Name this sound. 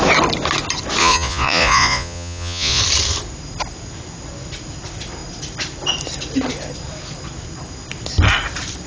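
spoon stirring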